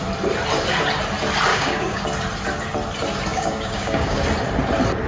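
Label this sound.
running water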